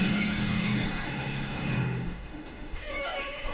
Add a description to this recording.
"Round Noon bells on November 7th, Saturday in the time of COVID19" Soundwalk, Chapter CXXXIX of Ascolto il tuo cuore, città. I listen to your heart, city, Saturday, November 7th, 2020, San Salvario district Turin, walking to Corso Vittorio Emanuele II and back, crossing Piazza Madama Cristina market; first day of new restrictive disposition due to the epidemic of COVID19. Start at 11:50 a.m. end at 00:17 p.m. duration of recording 27’19”, The entire path is associated with a synchronized GPS track recorded in the (kmz, kml, gpx) files downloadable here: